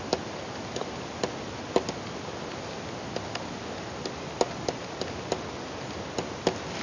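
Light, irregular clicks of a stylus pen tapping and stroking on a tablet screen while handwriting, a couple a second over faint room hiss.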